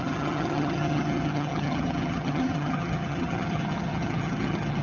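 Go-kart engine running steadily under way, heard from on board the kart, with a faint steady whine over the engine's drone.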